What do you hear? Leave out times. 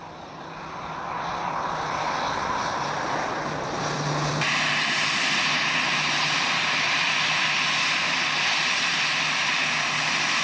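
Airbus A319's twin CFM56 turbofan engines at taxi power.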